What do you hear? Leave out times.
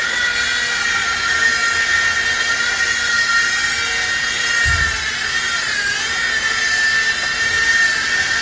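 WL-Toys V911 micro RC helicopter in flight: a steady high-pitched motor and rotor whine that dips and rises slightly in pitch.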